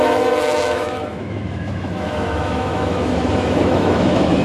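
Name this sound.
train horn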